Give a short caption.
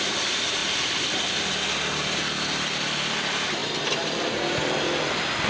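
An engine running steadily over a constant hiss.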